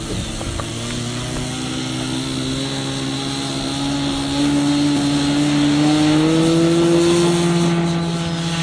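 Model aircraft's Irvine 53 two-stroke glow engine running under power during the takeoff roll. Its pitch rises steadily as the model speeds across the grass and lifts off, then holds. Near the end the pitch drops as the model climbs away past the microphone.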